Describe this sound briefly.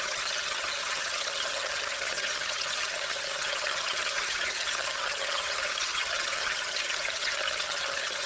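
Steady, even rushing of water, with no distinct drops, splashes or changes.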